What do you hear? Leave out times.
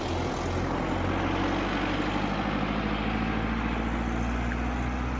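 Airbus A320 airliner's twin jet engines running steadily as it taxis onto the runway: an even engine rush with low droning tones underneath.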